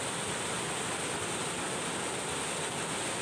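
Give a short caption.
Small waterfall cascading over boulders: a steady, unbroken rush of white water.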